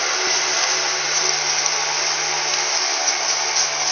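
Handheld hair dryer running steadily: an even rush of blown air over a low motor hum.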